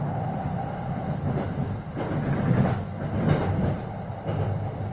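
Electric commuter train running at speed, heard from inside the upper deck of a double-deck Green car: a steady rumble of wheels on rail, with a louder stretch of clattering about halfway through.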